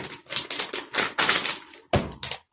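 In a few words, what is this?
plastic packaging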